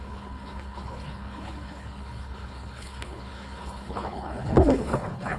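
X-ray film sheets being handled on a lightbox viewer, one taken down and another put up. The stiff film rustles and knocks, loudest about four to five seconds in, over a steady low hum.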